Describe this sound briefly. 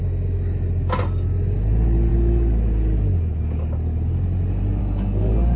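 Small wheel loader's engine running, its speed rising and falling as the forks work.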